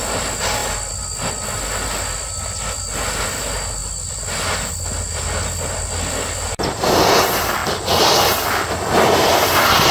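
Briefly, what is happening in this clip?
Steady high-pitched insect chirring, cricket-like, with a faint low hum.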